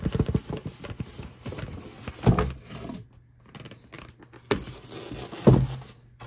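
Styrofoam insert scraping out of a cardboard box in a rapid stutter, then two dull knocks against a wooden table about two and a half and five and a half seconds in, with light cardboard clicks between.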